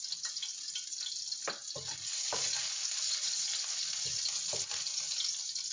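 Chopped shallots sizzling in hot oil in a wok, with a spatula scraping and knocking against the pan now and then as they are stirred.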